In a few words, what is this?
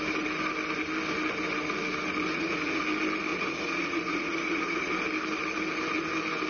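blender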